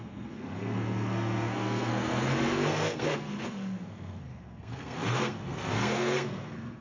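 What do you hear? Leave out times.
Monster truck engine revving hard, its pitch rising and falling over and over as the truck drives and turns on dirt.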